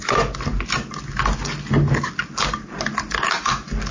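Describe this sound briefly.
Red slime being squeezed, stretched and kneaded by hand.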